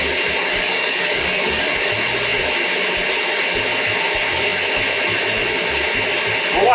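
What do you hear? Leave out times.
Electric mixer running steadily, beating eggs with sugar into a batter.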